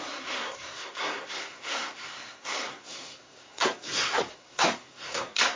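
Harsh, scratchy noise bursts in an uneven rhythm, a few a second, from effect-processed remix audio. Stronger bursts come in the second half.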